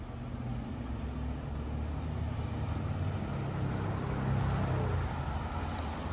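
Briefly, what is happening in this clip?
City street traffic on wet pavement.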